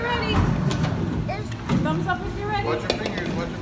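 Several people's voices talking in the background over a steady low rumble, with a few short sharp knocks.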